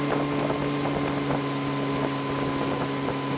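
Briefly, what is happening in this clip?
Motorboat engine opening up to pull a wakeboarder out of the water.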